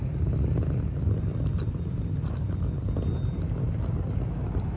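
Wind buffeting the microphone as a steady low rumble, with a few light clicks and a faint thin high whistle around the middle.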